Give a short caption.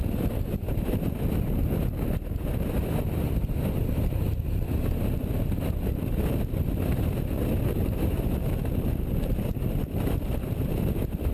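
Touring motorcycle riding at road speed: a steady engine and road roar mixed with wind buffeting the microphone.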